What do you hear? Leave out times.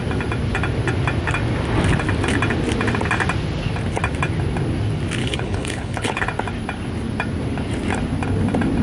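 A knife chopping leafy-green stalks on a wooden cutting board: irregular sharp taps, a few of them louder, over a steady low rumble.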